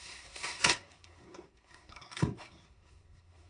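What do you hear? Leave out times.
Wooden mallet knocking on the back of a froe, driving it down into a wooden block to rive thin roof shingles.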